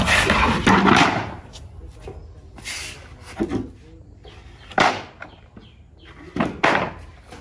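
Sharp knocks and clatter: a scraping, rustling burst with a quick double knock about half a second in, then single sharp knocks about four and a half and six and a half seconds in.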